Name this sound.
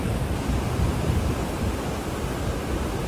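rushing water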